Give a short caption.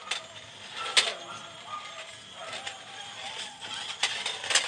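Plastic remote-control stunt car with its small electric gear motors whirring and clicking, and its plastic wheels clattering on concrete. Repeated sharp knocks come as the car tips and flips over.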